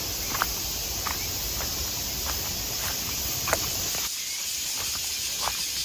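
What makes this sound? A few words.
footsteps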